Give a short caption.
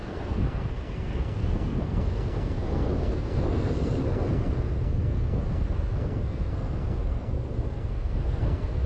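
Rough surf breaking and washing against a rocky shoreline, with wind buffeting the microphone.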